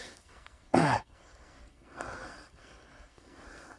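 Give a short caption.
A man's short two-burst laugh.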